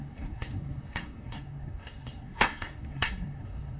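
Small clicks and taps of an AR-15 ejection port cover's hinge rod and spring being worked into the upper receiver's hinge lugs, with a sharper click about two and a half seconds in and another just after. A low steady hum runs underneath.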